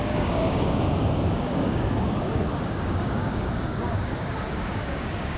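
Ocean surf washing steadily onto the beach, with wind blowing across the microphone.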